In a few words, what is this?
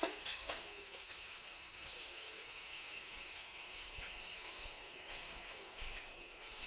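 footsteps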